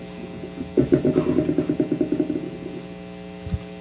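Steady electrical mains hum from the church sound system. About a second in, a low, rapid fluttering sound of about ten pulses a second comes in and fades out over about two seconds.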